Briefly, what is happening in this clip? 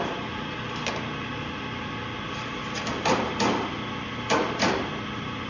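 A wide steel band-saw blade clanking and knocking at irregular intervals as it is worked through a tensioning (stretcher) roll, over a steady machine hum.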